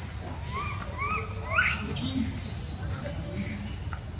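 Steady, high-pitched drone of insects in the surrounding trees, with a few short chirps about a second in.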